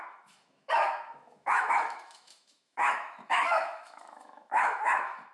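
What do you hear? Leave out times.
A dog barking repeatedly: about a dozen sharp barks, some single and some in quick pairs, each trailing off in a short echo.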